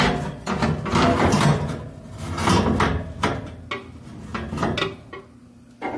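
Metal bundt pan set on an oven's wire rack and slid into the oven, the rack and pan scraping and clattering for about five seconds, loudest in the first two. Two single sharp clicks follow near the end.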